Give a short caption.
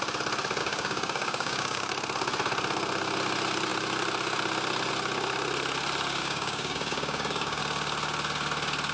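Tractor engine running steadily under load, driving a PTO-powered Dutch Dragon EC9045 wood chipper, with the rush of wood chips being blown out of the discharge chute.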